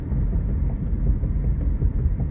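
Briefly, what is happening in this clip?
Steady road and engine noise heard inside the cabin of a moving car, mostly a low, even rumble.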